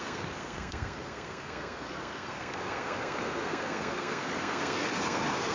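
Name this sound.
ocean waves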